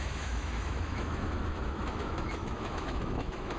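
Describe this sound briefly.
Freight cars rolling steadily past on jointed rail: a continuous clickety-clack of steel wheels striking the rail joints over a low rumble.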